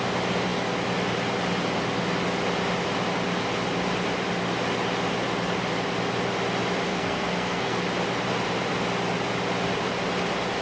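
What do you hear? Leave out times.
Gut ship's marine diesel engine running steadily, an unchanging low hum with no change in pitch.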